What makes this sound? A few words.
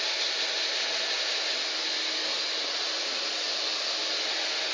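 hair dryer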